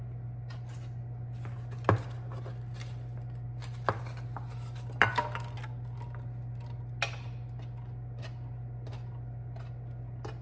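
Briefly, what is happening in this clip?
Raw canned biscuits being pulled apart and set down on a metal baking sheet: light taps and clicks.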